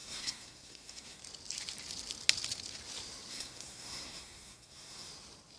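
Rustling of hazel leaves and twigs as a hand pushes through the bush searching for nuts, with many small crackles and one sharp click about two and a half seconds in.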